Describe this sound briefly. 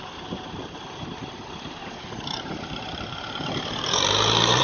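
Kubota M6040SU tractor's diesel engine working while the tractor pushes dirt with its front blade.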